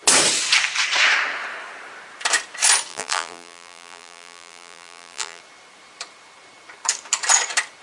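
A single shot from a suppressed .308 Winchester Marlin X7VH bolt-action rifle with a Stalon Whisper suppressor: a sharp crack a little under half a second in with a long echoing tail. Then a quick run of metallic clicks as the bolt is worked, and more clicks of handling near the end.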